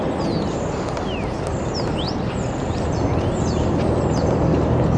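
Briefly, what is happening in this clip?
Outdoor city ambience.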